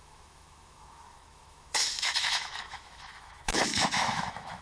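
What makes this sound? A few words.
rifle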